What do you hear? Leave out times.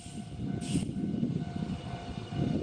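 Nankai Koya Line electric train running through the station: a steady, heavy rumble of wheels and bogies on the rails, with a few brief high-pitched bursts over it.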